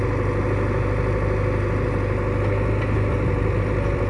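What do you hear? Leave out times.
Diesel engines of a JCB 3DX backhoe loader and a Mahindra tractor running steadily close by while the backhoe digs and loads soil into the tractor's trolley.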